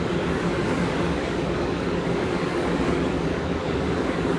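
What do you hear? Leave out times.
2023 Kawasaki R211T subway train moving along an underground station platform: a loud, steady rumble of the cars on the rails with a low, steady hum underneath.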